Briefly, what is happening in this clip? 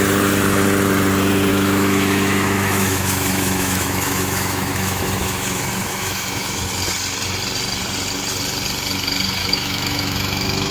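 Toro Personal Pace Auto Drive self-propelled walk-behind lawn mower's 163cc engine running steadily under load while cutting grass.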